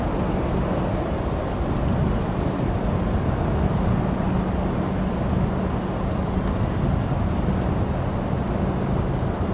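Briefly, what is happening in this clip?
Jet airliner passing by.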